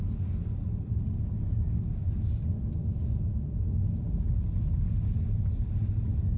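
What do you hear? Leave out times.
A car driving, heard from inside: a steady low rumble of engine and road, with a couple of brief clicks.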